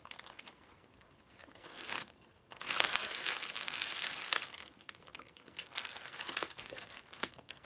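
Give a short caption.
Paper wrapper around a burrito crinkling in several bursts as it is handled and peeled back, with quieter stretches between.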